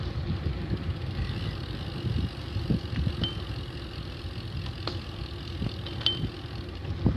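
Low rumble of wind on the microphone and bicycle tyres rolling over asphalt, with scattered small clicks and rattles. A sharp knock at the very end.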